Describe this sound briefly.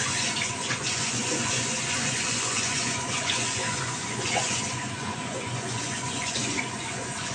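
Bathroom sink tap running steadily while a puppy is rinsed under the stream, water splashing off its wet fur into the basin.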